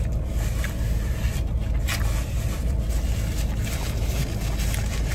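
A person chewing a mouthful of taco, with a few faint mouth clicks, over a steady low background hum.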